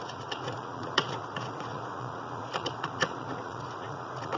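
Soldering iron held on an LED lead and wire joint: a few sharp ticks and faint crackles over a steady low hum, with a small cluster of crackles near the end.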